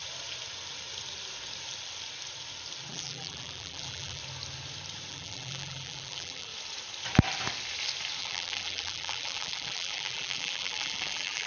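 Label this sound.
frying food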